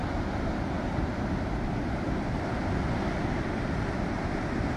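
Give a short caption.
Heavy ocean surf breaking over shoreline rocks: a continuous rushing wash of foaming water.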